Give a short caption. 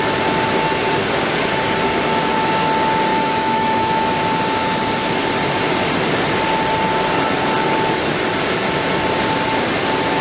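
French fry production line machinery running: a steady, dense hum with a steady whining tone through it that drops out briefly a few times.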